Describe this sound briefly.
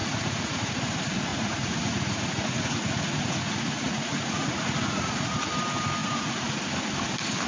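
Raw vegetables being bitten and chewed, a few faint crunches scattered over a steady low rumble and hiss.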